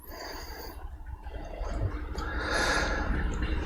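Low room tone, then a faint breath close to a clip-on microphone, swelling about three seconds in.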